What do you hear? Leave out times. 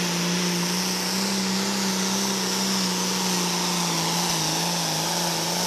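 Modified John Deere 4320 pulling tractor's 466-cubic-inch diesel at full throttle pulling the sled.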